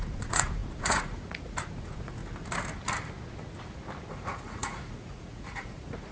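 Irregular light clicks and clinks from a five-week-old puppy eating from a stainless steel bowl on a tile floor, with claws tapping. The clicks are thickest in the first half and come singly later.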